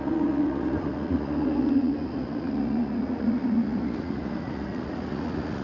Sound effects > Vehicles
18tram tostoptown
A tram is slowing doiwn speed as it is approaching a stop. Recorded in Tampere with a Samsung phone.
public-transport, traffic, tram